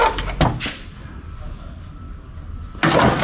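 Crumpled body panel on a wrecked Volvo VNL semi cab being handled, giving two short bursts of rattling and scraping, the second a little louder, over a steady low hum.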